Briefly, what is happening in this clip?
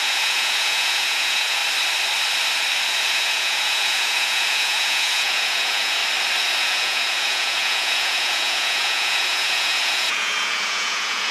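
F-35B's F135 turbofan jet engine running with a steady high-pitched whine over a rushing noise.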